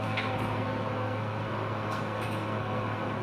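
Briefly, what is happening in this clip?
Steady low machine hum of operating-room equipment.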